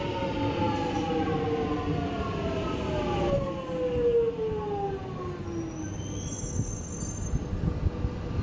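X'Trapolis electric train braking to a stop, its traction motor whine falling steadily in pitch over about six seconds along with wheel-on-rail rumble. A thin, high brake or wheel squeal rings briefly near the end as it halts.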